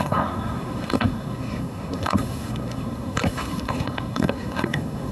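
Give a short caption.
Homemade borax slime being poked and pressed with fingers for ASMR, making about a dozen irregular sharp clicks and pops.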